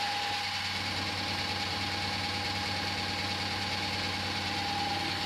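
Automatic macaroni and pasta making machine running steadily: a continuous low motor hum with a constant high whine and a fast, even mechanical chatter.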